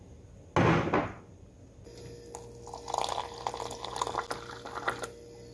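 Water dispenser running a thin stream of water into a ceramic mug for about three seconds, over a faint steady hum, then stopping. Before that, about half a second in, there is a single loud knock.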